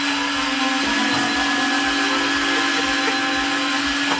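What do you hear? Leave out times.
Carpet extractor's vacuum motor running with a steady whine while its hand tool is worked over wet car floor carpet.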